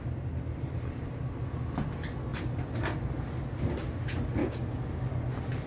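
A steady low hum with a scattering of light knocks and clicks from about one and a half seconds in.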